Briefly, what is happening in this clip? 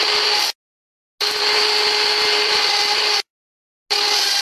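A small power tool's motor running with a steady whine as it trims down a plastic part of the surge device.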